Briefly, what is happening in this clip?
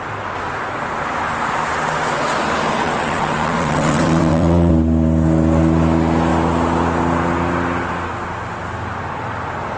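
Wind rushing past an open car window at highway speed, with steady road noise.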